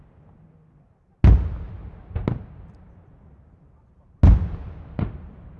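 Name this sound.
fireworks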